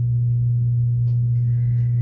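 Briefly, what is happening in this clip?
A steady low-pitched hum that does not change, with a few faint soft taps and rustles over it.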